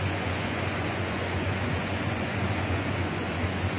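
Steady rushing noise with a constant low hum underneath, from a small boat moving through a sea cave: its motor running and water washing around the hull.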